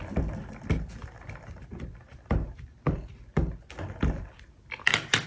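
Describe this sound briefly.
A Distress ink pad dabbed repeatedly onto a rubber stamp.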